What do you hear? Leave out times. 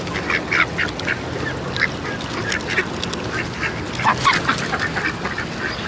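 Ducks feeding at close range.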